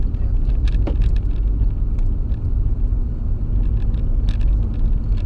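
Steady low rumble of a car driving on a wet road, heard from inside the cabin by a dashcam, with faint scattered ticks of raindrops hitting the windshield.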